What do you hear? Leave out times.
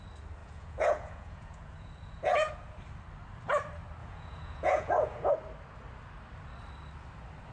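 Dogs barking in play.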